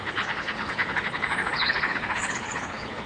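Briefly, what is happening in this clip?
Steam locomotive working hard out of sight, a rapid, continuous run of exhaust beats that swells and fades. A few birds chirp faintly over it.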